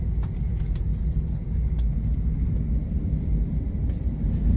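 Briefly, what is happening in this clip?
Steady low rumble of a parked airliner's cabin ventilation, with a faint steady whine above it and a few light clicks.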